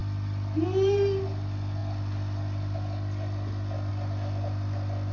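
One short vocal call about half a second in, rising then falling in pitch, over a steady low hum.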